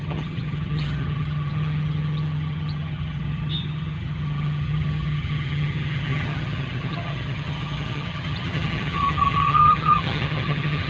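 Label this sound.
vehicle engine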